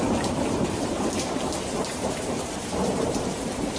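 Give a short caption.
Steady rain falling.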